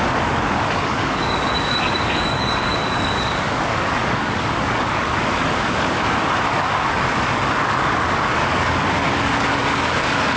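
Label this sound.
traffic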